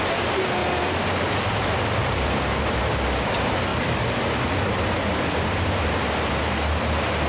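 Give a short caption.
Fast boat powering through churning tidal rapids: a loud, steady rush of water and wind, with the low drone of the boat's engines wavering underneath.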